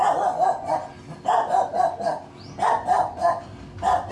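A dog barking repeatedly, in short bouts of a few barks each, roughly every second or so.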